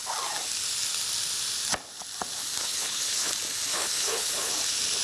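Chopped onions and carrots sizzling steadily in a skillet. About one and a half seconds in comes a single sharp knock, the chef's knife meeting the wooden cutting board as celery is cut into strips, followed by a couple of lighter taps.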